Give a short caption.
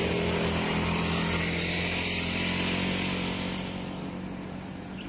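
Cars driving past on a steep hill road one after another, their engines and tyres rising and fading.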